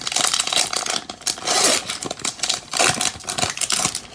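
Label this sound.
card pack wrapper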